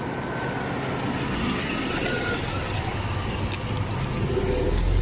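Mercedes-Benz S300L's engine running, a steady rumble that grows louder near the end.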